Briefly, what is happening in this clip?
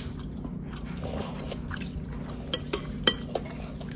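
Eating utensils clicking against plates and bowls at a meal.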